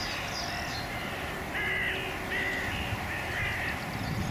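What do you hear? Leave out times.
A flock of birds calling overhead as it leaves its night roost: many short calls overlapping in loose bunches, over a steady low background rumble.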